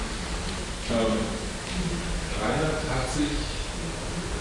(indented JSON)
{
  "title": "bottrop, quadrat, josef albers museum",
  "date": "2011-02-10 16:03:00",
  "description": "inside the museum dureing the AD Reinhardt exhibition while a guide introduces the art works\nsoundmap d - social ambiences, art spaces and topographic field recordings",
  "latitude": "51.53",
  "longitude": "6.92",
  "altitude": "48",
  "timezone": "Europe/Berlin"
}